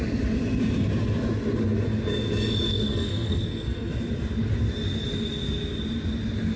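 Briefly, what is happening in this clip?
Freight train cars (double-stack container well cars) rolling past on steel rails, a steady heavy rumble of wheels on track.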